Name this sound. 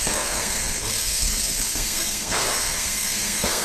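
steam railcar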